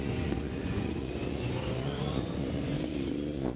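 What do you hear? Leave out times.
A column of motorcycles riding past at low speed, several engines running together.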